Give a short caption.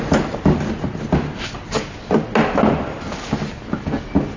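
Honda Gold Wing seat being pulled up and worked forward off its mounts: a run of irregular knocks and clunks.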